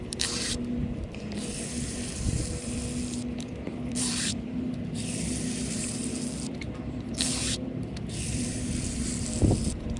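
Hand pump pushing fresh brake fluid in through a rear brake caliper's bleeder screw, reverse-bleeding the brakes up to the master cylinder: a hissing stroke about every three seconds, each ending in a short sharper hiss.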